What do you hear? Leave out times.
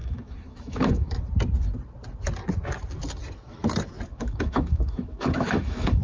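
Hand work on a car's plastic scuttle tray under the wiper trim: a Torx bit on its screws and the hard plastic panel being worked loose and pulled out, giving scattered clicks, knocks and scraping.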